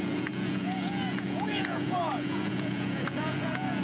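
Steady low hum from the band's amplifiers between songs, with scattered voices and short shouts from the crowd over it.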